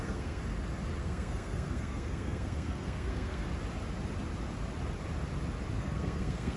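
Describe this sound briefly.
Steady rushing and low rumbling of a large ferry's churning wake foaming along its hull, mixed with wind on the microphone.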